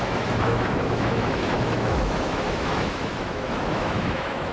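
Ocean surf breaking and washing up the beach, a steady rushing wash, with wind buffeting the microphone in a low rumble for the first two seconds or so.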